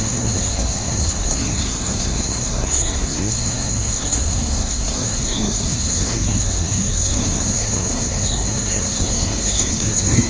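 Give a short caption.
Steady high-pitched chorus of insects, with scattered short bird calls over it and a low rumble underneath.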